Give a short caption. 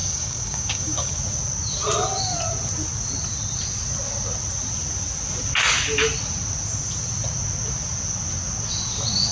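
Steady high-pitched drone of insects in the trees.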